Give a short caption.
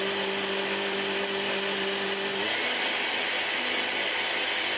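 Countertop blender motor running, blending fruit into juice. A loud, steady whirr whose hum steps up and down in pitch several times.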